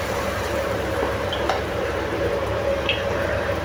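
Spoonfuls of batter being poured into the hot oiled wells of a kuzhi paniyaram pan, a steady low hiss of sizzling with a couple of faint ticks.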